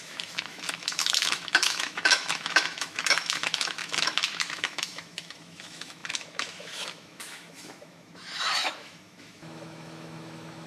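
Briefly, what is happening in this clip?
Kitchen food-prep sounds: irregular clatters and scrapes of utensils against dishes and pans, with some rustling.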